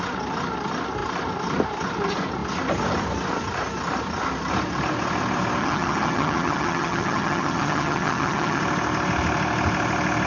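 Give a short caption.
Kalmar DC 10-600 forklift's diesel engine revving.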